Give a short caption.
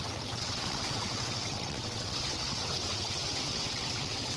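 Wooden fishing boat under way: its engine runs steadily underneath the rush and splash of the bow wave along the hull, with wind buffeting the microphone.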